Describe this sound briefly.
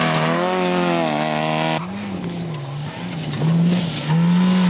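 Rally cars driven flat out on a special stage, one after another. Each engine revs high as it accelerates past, its pitch climbing and dropping back at gear changes and lifts. The sound breaks off abruptly between cars several times.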